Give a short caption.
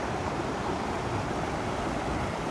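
Flooded wadi's muddy water rushing in a steady wash of noise, with wind buffeting the microphone.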